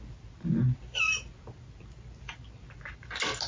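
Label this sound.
kiss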